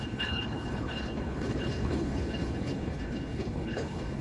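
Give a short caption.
Passenger train coaches rolling past along the platform as the train pulls into the station: a loud, steady rumble of wheels on the rails.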